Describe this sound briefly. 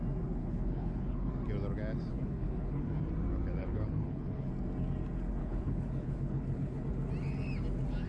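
Sea-Doo jet ski engine running at steady cruising speed.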